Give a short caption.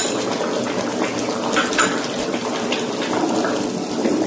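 A steel ladle clinks and scrapes against a steel kadai as mutton is stirred and fried with ginger-garlic paste, over a steady sizzle from the pan.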